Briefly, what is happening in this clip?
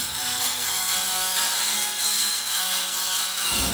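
Small desktop Tesla coil's spark discharge buzzing and crackling harshly as its arc strikes a waffle cone, swelling and falling in a pulsing rhythm.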